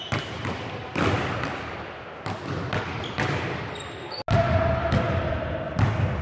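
Basketball dribbled on a hardwood gym floor: irregular bounces, with a sudden cut in the sound about two-thirds of the way through.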